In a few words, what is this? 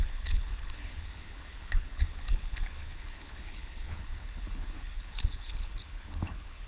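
carabiners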